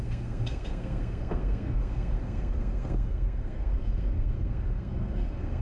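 Steady low rumble of wind buffeting the microphone and tyres rolling over the street while riding a bicycle, with a few faint ticks.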